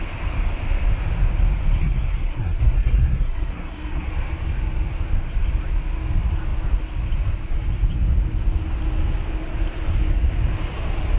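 Wind buffeting the microphone with a heavy, gusting low rumble, over the steady whine of a taxiing Boeing 787-9's jet engines at low thrust.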